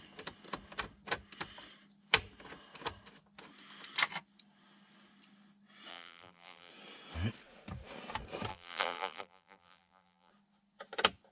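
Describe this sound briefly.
Irregular clicks, knocks and scraping of a hand tool and hands working against the plastic trim under a car's dashboard.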